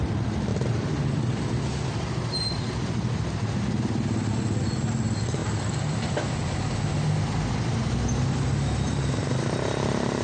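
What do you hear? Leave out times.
Steady driving noise from a moving vehicle in town traffic, engine and road noise together.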